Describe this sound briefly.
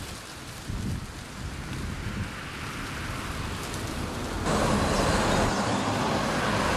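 Outdoor background noise.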